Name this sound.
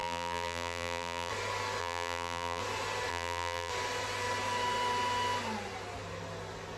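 hair dryer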